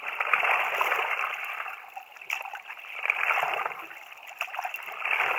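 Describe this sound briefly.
Stand-up paddleboard paddle strokes through river water: the blade dipping and pulling, with water gurgling and splashing along the board.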